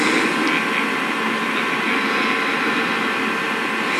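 Steady hiss with a faint hum underneath, even throughout, with no speech.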